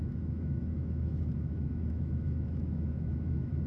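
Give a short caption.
Steady low rumble of a jet airliner's engines and rushing air, heard inside the passenger cabin in flight, with a faint steady whine above it.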